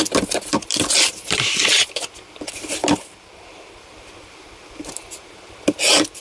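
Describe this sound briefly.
Snap-off craft knife slicing through styrene foam board along a steel ruler, short scraping strokes in two bursts with a pause between.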